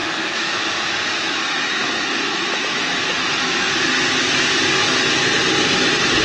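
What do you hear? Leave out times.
Hair dryer running steadily, drying wet boots.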